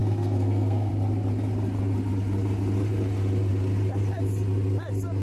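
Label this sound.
car engine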